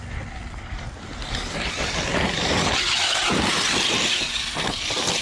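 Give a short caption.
Electric RC car driving across a gravel dirt track.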